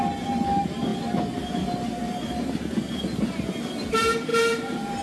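Narrow-gauge train carriage running steadily on the rails, with the locomotive giving two short toots about three and a half seconds in.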